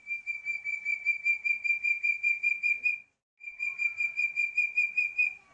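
Young Javan partridge (puyuh gonggong) calling: a rapid series of high whistled notes, about five a second, rising slightly in pitch. The notes come in two runs with a short break a little after three seconds in.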